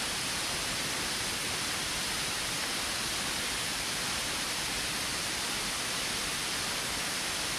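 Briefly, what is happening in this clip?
Steady rushing roar of a tall waterfall, about 120 metres high, heard close to its foot.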